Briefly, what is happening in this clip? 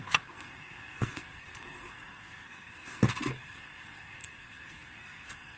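Light clicks and taps of small model-kit parts being handled and pressed out of their pre-cut sheet, scattered and irregular over a faint steady hum.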